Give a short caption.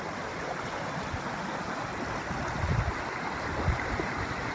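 Small stream rushing over rocks, a steady wash of running water.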